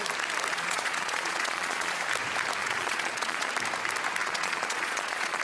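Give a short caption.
Audience applauding, dense and steady.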